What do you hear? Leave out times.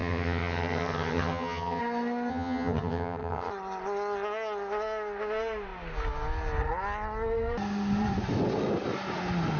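Renault Clio R3 rally car's naturally aspirated four-cylinder engine at full throttle, revving up and dropping back again and again through gear changes and lifts as the car passes.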